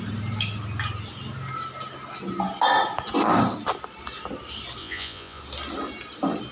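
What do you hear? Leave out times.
Pressure cooker's weighted whistle valve: a few short sputters and rattles as steam spurts past the weight.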